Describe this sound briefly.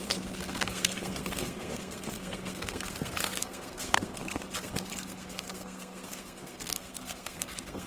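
Fast-forwarded handling noise from a body-worn camera: jacket fabric rubbing against the microphone with many scattered sharp clicks and knocks, over a steady low hum.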